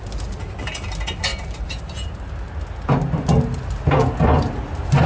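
Metal cooking grates knocking and clanking against the grill body as they are set into place over the charcoal: a few light knocks past the middle, then a louder clatter near the end as a grate drops in.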